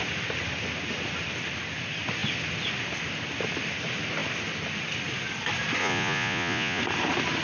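Plastic clicks and knocks of a DJI Phantom 4 drone and its remote controller being handled and lifted out of a foam-lined carrying case, over a faint outdoor hiss. The clicks come in the second half, the sharpest about seven seconds in.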